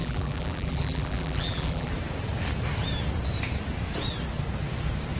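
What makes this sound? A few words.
bird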